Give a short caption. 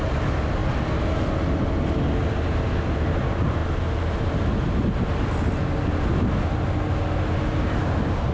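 Wind rushing over the action camera's microphone on a moving motorcycle, with the bike's engine running steadily underneath.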